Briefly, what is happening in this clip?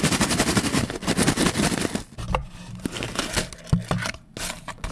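Close-miked crinkling and crumpling of a foil pouch squeezed in the hands.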